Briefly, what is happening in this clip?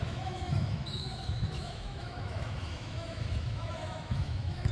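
Basketball being dribbled on a hardwood gym floor during a game, with indistinct shouts and chatter from players and spectators echoing in a large hall.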